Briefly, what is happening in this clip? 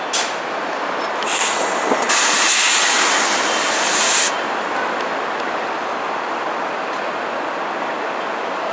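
Air brakes of an articulated New York City bus hissing: two short hisses.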